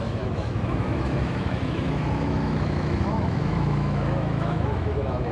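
Busy street traffic, with motorbike and car engines running, and background voices of people talking.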